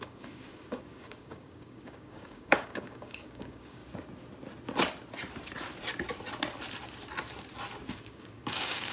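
Unboxing packaging being handled: scattered light rustling with a few sharp clicks as a small cardboard box is opened, then loud crinkling of tissue paper starting near the end.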